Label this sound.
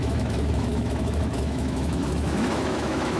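car engine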